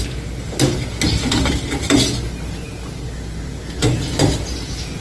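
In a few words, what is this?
ladle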